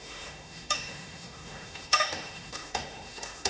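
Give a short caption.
Eggnog mixture being stirred in a black frying pan on the stove: a utensil scraping through the creamy liquid.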